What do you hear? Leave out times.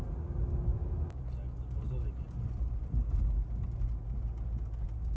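Road and engine noise inside a moving car's cabin.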